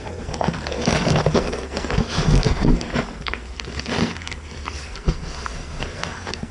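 A cardboard box being handled and tipped, with its plastic packing around glass bottles crinkling and rustling. There is a single thump about two and a half seconds in.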